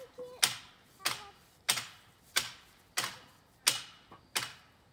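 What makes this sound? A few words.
clicks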